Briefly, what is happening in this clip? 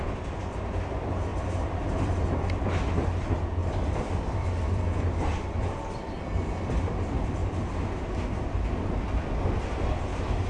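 Interior of a Ganz KCSV6 tram under way: a steady, deep rumble of the running tram.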